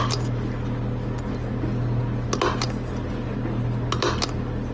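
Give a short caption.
Handheld single-hole paper punch snapping through glitter paper scraps to punch out small circles.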